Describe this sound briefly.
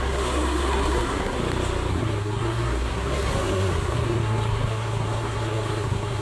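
Motorcycle engine running under way, with road and wind noise.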